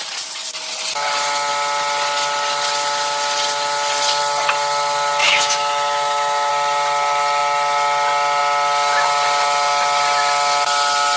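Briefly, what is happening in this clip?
Pine boards being handled and shifted against each other and the wooden workbench, with occasional knocks of wood on wood.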